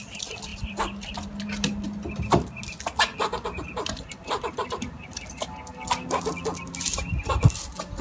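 Squirrel on a tree trunk: a run of short clicks and scratches from claws on bark, mixed with short clucking chatter calls. A faint low steady tone comes and goes, and there are heavier thumps near the end.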